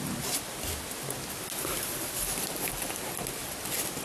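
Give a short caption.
Hands working washing-machine hose fittings and a water valve: scattered clicks, knocks and rustles.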